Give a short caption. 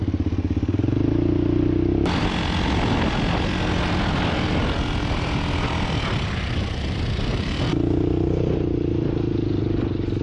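Off-road vehicle engine running while riding over sand dunes, its pitch dipping and recovering several times with throttle and terrain.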